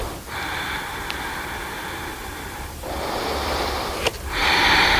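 A woman's slow, audible breathing close to the microphone: long breaths in and out, the last one louder.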